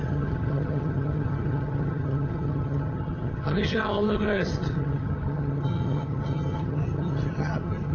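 Steady low road and engine drone of a moving car, heard from inside the cabin. A person's short, pitched vocal sound, with no words, rises above it about three and a half seconds in.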